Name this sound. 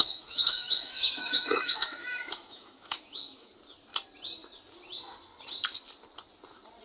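bird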